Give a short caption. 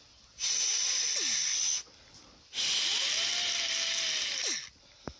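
Breath blown in five puffs through the small port of a Hayward Navigator pool vacuum's steering box. Each puff is a rush of air with a little whistling as the gears turn inside, a sign that the steering gears are turning freely and the box is good to go.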